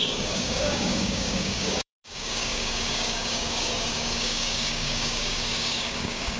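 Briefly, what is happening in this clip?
Car wash background noise.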